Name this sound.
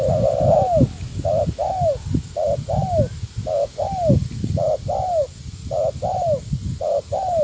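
dove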